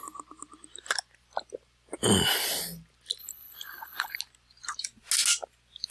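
Small clicks and taps of fingers pressing display flex cable connectors onto an iPhone's logic board, with a short rustling burst about one and a half seconds in and two sharp snaps near the end. A faint rapid pulsing stops about half a second in.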